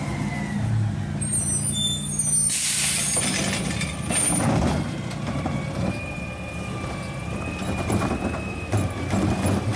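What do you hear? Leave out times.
Automated side-loading garbage truck at work: its diesel engine runs steadily under the whine of the hydraulic arm lifting and emptying a recycling cart.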